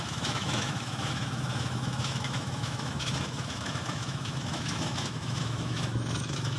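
Motorcycle engine of a tricycle running steadily, heard from inside its sidecar: a loud, even, low drone.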